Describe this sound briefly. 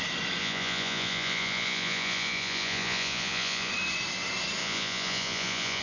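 English Electric Lightning's Rolls-Royce Avon turbojets running on the ground with a loud, steady high whine.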